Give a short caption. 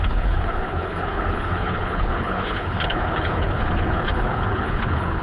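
Engine and road noise of a moving car, heard from a dashcam inside the cabin.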